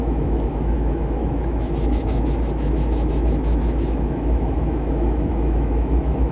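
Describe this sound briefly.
A steady low rumble of background noise.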